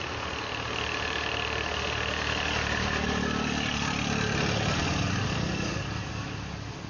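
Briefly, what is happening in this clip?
Vehicles passing on the road.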